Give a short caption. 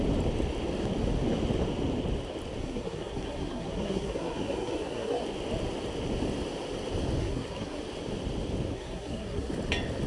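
Wind buffeting the microphone: a steady low rumbling rush, with the sound of churning harbour water mixed in.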